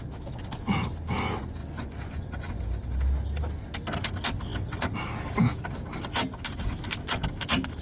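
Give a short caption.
Hand ratchet clicking in quick runs as the nuts on a front stabilizer bar bush bracket are run down.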